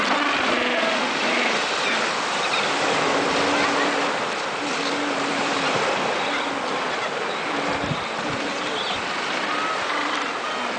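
Small waves lapping and washing onto a pebble beach, a steady hiss of surf, with faint short tones now and then in the background.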